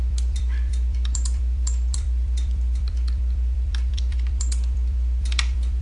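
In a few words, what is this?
computer keyboard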